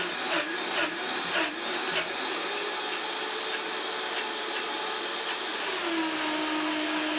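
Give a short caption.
High-powered countertop blender running, with a tamper pushed down through the lid, blending soaked cashews with coconut water and meat into a thick cream.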